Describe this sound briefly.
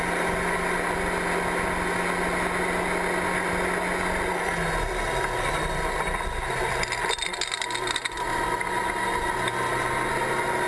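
Locost Seven-style race car's engine at high revs, heard from the open cockpit at racing speed over a constant rush of noise.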